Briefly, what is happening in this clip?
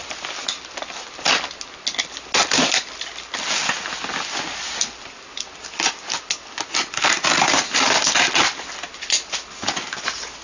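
Box cutter slicing open a cardboard shipping box: irregular sharp clicks and scraping strokes of the blade and cardboard.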